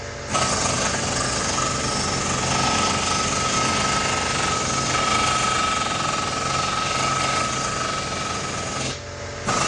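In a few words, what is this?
impact wrench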